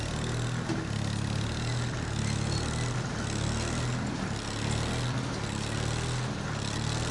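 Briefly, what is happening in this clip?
Steady engine drone of heavy machinery running.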